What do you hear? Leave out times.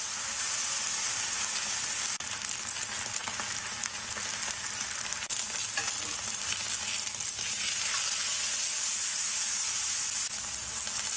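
Ribeye steak searing in a hot cast-iron skillet.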